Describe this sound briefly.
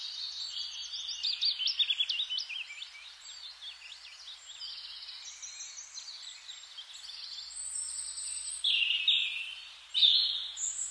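Birds chirping and singing, many overlapping calls and quick trills that come and go in waves, over a faint hiss.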